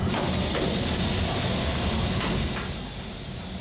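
Aerosol cooling-spray can releasing its flammable propellant gas in a steady hiss. It eases off about three seconds in.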